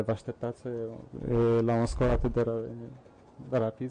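Speech: a man talking in a room over a microphone, with some long drawn-out vowels.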